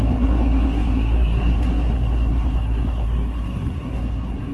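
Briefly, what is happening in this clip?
Stadler 646/946 diesel multiple unit pulling away and receding, its diesel engine running with a steady hum and a high whine that climbs slightly, slowly fading as the train moves off.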